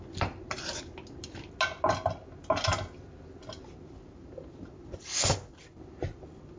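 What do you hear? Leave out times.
Kitchen cooking sounds: many short clinks and taps of utensils against bowls and dishes.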